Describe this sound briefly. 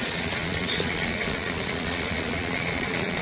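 N gauge model train running along its track.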